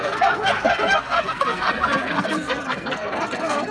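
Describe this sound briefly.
Many people laughing together, a crowd or laugh-track laugh, slowly fading out.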